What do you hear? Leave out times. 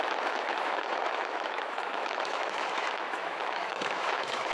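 Fireworks display: sharp bangs go off irregularly, a couple of dozen in all, over a steady background din.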